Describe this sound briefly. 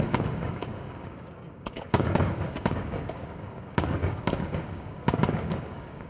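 Daytime fireworks display.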